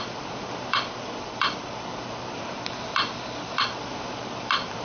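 Seven short, sharp clicks at uneven spacing as a stylus taps letters and numbers on the Intermec CK3 handheld's on-screen keyboard to enter a network SSID.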